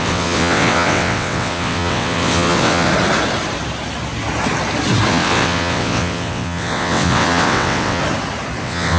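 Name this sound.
waves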